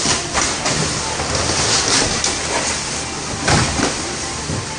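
Cardboard boxes being handled and moved on a metal skate-wheel roller conveyor: a continuous rattle of the wheels, with scattered knocks of boxes on the rollers and a couple of louder knocks a little past halfway. A steady low hum runs underneath.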